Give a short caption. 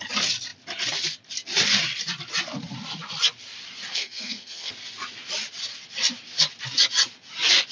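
Handling noise: a phone's microphone rubbing and scraping against a hooded sweatshirt, an irregular run of short scratchy rustles.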